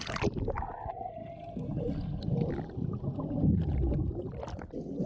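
A splash, then muffled underwater pool sound: swimmers thrashing and bubbles gurgling, with the high end cut off, heard with the microphone under the surface.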